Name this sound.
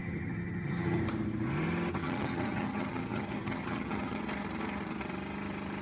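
car engine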